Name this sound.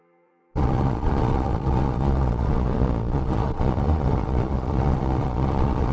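vehicle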